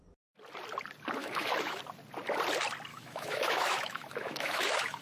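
After a brief gap, water sloshing and rushing in swells about once a second.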